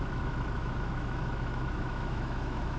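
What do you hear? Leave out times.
Toyota Kijang Innova Reborn's 2.4-litre 2GD-FTV four-cylinder turbo diesel running steadily, a low even hum.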